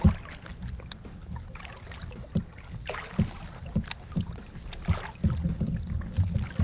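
A spotted bay bass being netted beside a float tube: water splashing and dripping from the landing net, with scattered knocks of the net and gear against the tube over a steady low rumble. A sharp knock under half a second in is the loudest sound.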